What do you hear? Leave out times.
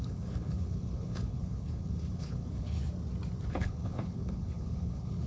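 Soft, scattered rustles and light taps of cardstock and patterned paper being handled and lined up by hand, over a steady low hum.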